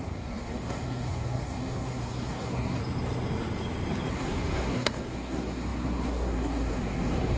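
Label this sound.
horse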